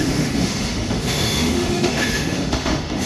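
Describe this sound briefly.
A diesel locomotive hauling a catenary maintenance train past.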